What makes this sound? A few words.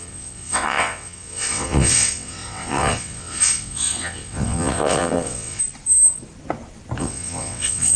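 wood handling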